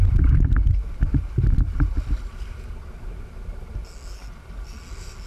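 Wind buffeting a body-worn camera's microphone on a sportfishing boat at sea, with a run of sharp knocks in the first couple of seconds. After that it settles into a quieter steady rush, with a faint high whir from about four seconds in.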